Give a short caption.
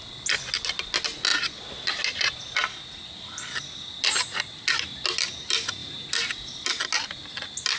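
A pair of whitetail deer antlers rattled together.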